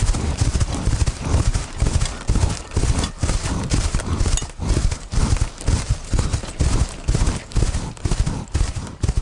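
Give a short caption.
Horses galloping.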